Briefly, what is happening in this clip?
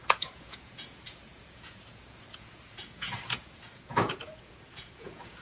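Scattered light clicks and taps of small screwdrivers and loose metal and plastic parts against an opened MacBook Pro, as its cooling fan is unscrewed and lifted out.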